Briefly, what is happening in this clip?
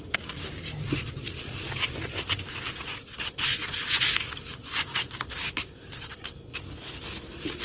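Corrugated cardboard and cotton fabric being handled, rubbed and pressed by hand while hot-gluing.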